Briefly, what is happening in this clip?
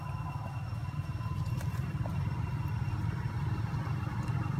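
A motor vehicle passing.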